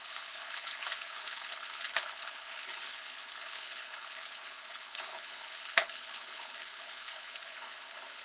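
Sliced onions sizzling in hot ghee in a metal kadhai, stirred with a metal spatula that scrapes and clicks against the pan. A sharp clack stands out about five and a half seconds in.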